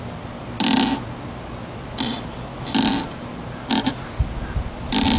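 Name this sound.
moldavite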